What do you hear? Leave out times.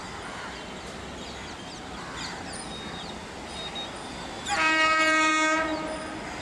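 Indian Railways WAP7 electric locomotive's air horn.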